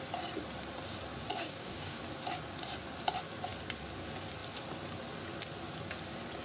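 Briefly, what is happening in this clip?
Hot oil sizzling steadily in a frying pan as panko-breaded pieces deep-fry.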